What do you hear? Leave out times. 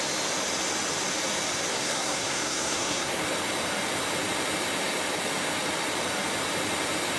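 Steady, loud rushing noise of jet aircraft in flight.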